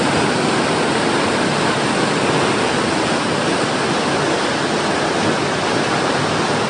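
Cave spring water gushing up and rushing along its channel: a steady, loud rush of water.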